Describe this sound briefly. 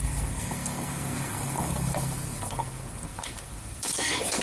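A few light clicks of parts being handled on a removed VW MK4 gear shifter assembly.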